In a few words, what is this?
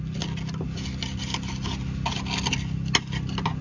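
screwdriver scraping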